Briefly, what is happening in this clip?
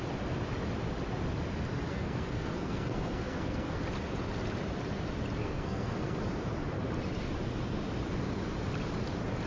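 Steady rush of a fast-flowing river, with wind buffeting the microphone and making a heavy low rumble.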